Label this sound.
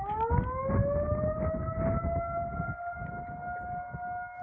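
warning siren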